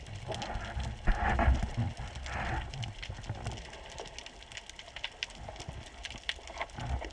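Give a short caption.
Underwater ambience heard through a camera's housing: a steady hiss with scattered small clicks, and a few low rushing surges of water moving past the housing.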